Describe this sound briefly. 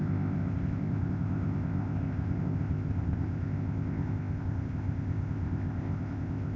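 Tractor engine and a bar of propane flame-weeding burners running together: a steady, loud roar with a low hum underneath.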